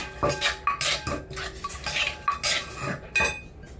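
A metal spoon clinking and scraping against a metal mixing bowl as a pounded salad is stirred and tossed, with several sharper knocks that leave the bowl briefly ringing.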